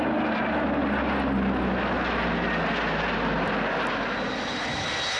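Steady deep drone of a Lockheed Super Constellation's four radial piston engines flying past with a formation of jet fighters. About four and a half seconds in it gives way to the high steady whine of a KDC-10 tanker's turbofan engines making a low pass.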